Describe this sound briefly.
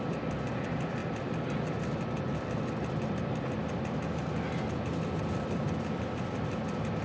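Dr12 diesel-electric locomotive's engine running steadily, heard from inside the driver's cab as the locomotive rolls along the track.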